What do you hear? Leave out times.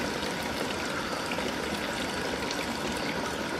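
Steady trickling, running water.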